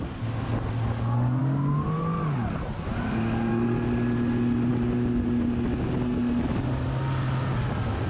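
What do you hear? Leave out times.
Bass boat's 300 hp outboard running at high speed over open water, with wind on the microphone and the hull rushing through the chop.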